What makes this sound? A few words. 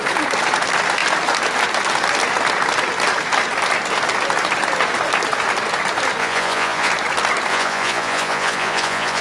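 applause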